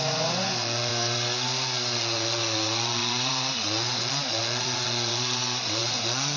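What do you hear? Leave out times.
Stihl MS 881 two-stroke chainsaw cutting through a mahogany log at full throttle, its engine pitch sagging and recovering again and again as the chain bites into the wood.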